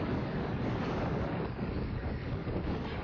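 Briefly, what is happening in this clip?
Motorcycle engine running at a steady road speed, with wind rushing over the microphone.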